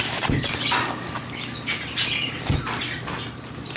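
Wrapping paper rustling and crinkling as a present is unwrapped by hand, with two soft thumps about half a second and nearly three seconds in.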